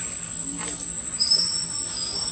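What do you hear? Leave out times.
Steady high-pitched drone of insects in tropical forest.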